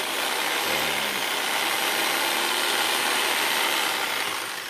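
Ozito JSG 442VK variable-speed jigsaw running free with no blade fitted, a loud steady motor-and-plunger noise that eases a little near the end and then picks up again. The long-unused motor still runs strong, with no sparking at the armature.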